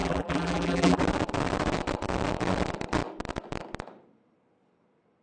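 Loud, dense crackling noise with a low drone underneath, from the performance's soundtrack, breaking up into stuttering cuts and stopping abruptly about three and a half seconds in. After that, near silence with a faint hum.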